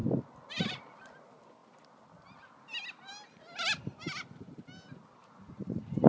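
A flock of corellas calling with harsh, screeching squawks. The calls come scattered and overlapping, busiest about two and a half to four seconds in.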